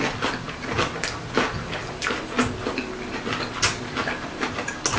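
Two people chewing fresh rice-paper spring rolls filled with lettuce and herbs: soft, irregular crunches and wet mouth clicks, two or three a second.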